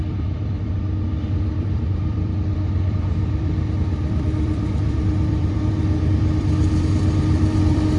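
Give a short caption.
CSX diesel freight locomotive approaching with its train, a steady low engine rumble growing steadily louder as it nears.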